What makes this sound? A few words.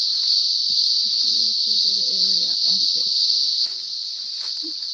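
insects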